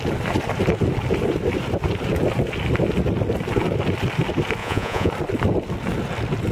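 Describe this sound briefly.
Recumbent cycle's tyres rolling over a gravel road, a steady crunching rush with many small clicks and rattles, under wind buffeting the microphone.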